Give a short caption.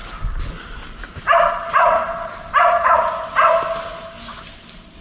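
Mountain cur barking at a tree in short runs of barks.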